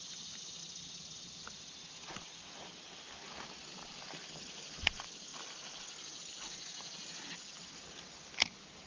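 Steady high-pitched buzzing of summer insects, with two sharp clicks, one near the middle and one near the end, that are the loudest sounds.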